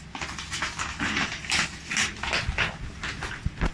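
Paper rustling as the pages of a hand-made paper book are handled and turned, in a series of soft swishes, with one sharp click near the end.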